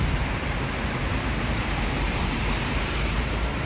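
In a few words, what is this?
wind noise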